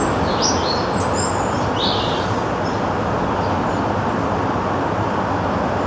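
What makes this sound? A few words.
street traffic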